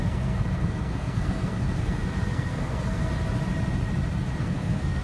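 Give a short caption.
Helicopter cabin noise in steady flight: a constant low rotor and engine rumble with a thin whine of several steady high tones above it.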